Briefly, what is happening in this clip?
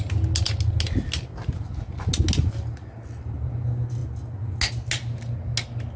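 Click-type torque wrench working on connecting-rod cap nuts: a run of sharp, irregular ratchet clicks, thinning to spaced single clicks.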